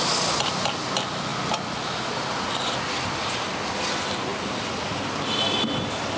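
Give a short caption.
Steady street traffic noise with car horns sounding.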